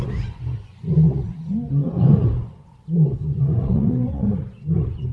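Big cat growling in a series of short, low roars, with a brief pause about two and a half seconds in.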